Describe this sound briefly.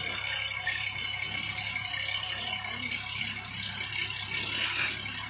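JCB 3DX backhoe loader's four-cylinder diesel engine running faintly and steadily as the machine moves with a loaded front bucket.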